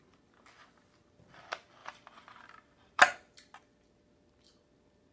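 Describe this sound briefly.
Plastic fork clicking and scraping against an aluminium foil takeout pan as food is picked up.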